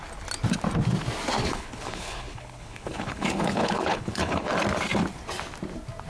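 A hand rummaging inside a plastic cooler, with scattered clinks and rustles as cans are moved about and one is lifted out near the end.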